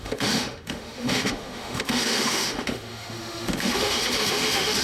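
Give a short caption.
Ryobi cordless drill cutting through sheet metal with a hole saw.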